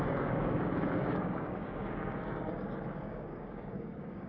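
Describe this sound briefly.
Two AH-64 Apache attack helicopters flying over, their rotors and engines making a steady low noise.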